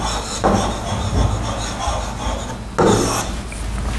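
Pen strokes rubbing and scratching across a writing board as a word is written, with sharp starts about half a second in and again about three seconds in.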